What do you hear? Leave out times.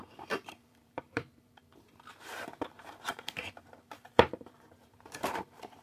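A thin cardboard perfume box being opened by hand and the glass bottle slid out of its cardboard insert: rustling and scraping of card in several bursts.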